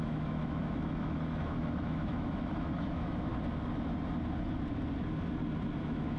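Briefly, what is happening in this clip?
An engine running steadily at an even pace.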